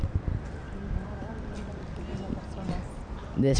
Soundscapes > Urban
20251118 IETramuntana Retorn AndreuLucia
Urban Ambience Recording in collab IE Tramunta, Barcelona, Novembre 2025. Using a Zoom H-1 Recorder. In the context of "Iteneraris KM.0" Project.
Urban, SoundMap